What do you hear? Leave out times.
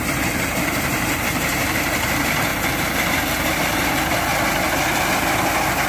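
Tractor engine running loudly while its front-mounted reaper cuts standing wheat.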